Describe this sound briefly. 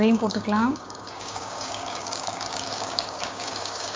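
Vermicelli-coated potato cutlets deep-frying in hot oil, a steady bubbling sizzle.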